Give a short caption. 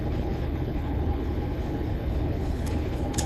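Steady low background hum with a faint steady whine, a few light clicks as a hand handles the flip phones.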